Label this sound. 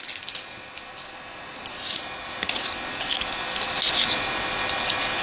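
card pack wrapper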